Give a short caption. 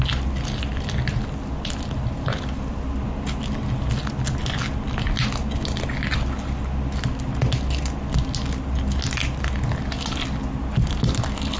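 Clear slime full of star-shaped glitter being stirred and pulled with a metal spatula in a clear container, giving irregular sticky crackles and clicks.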